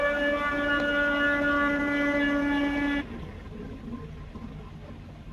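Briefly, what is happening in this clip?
Steady, loud, pitched machinery drone on a fishing vessel's deck, like a train horn held steady.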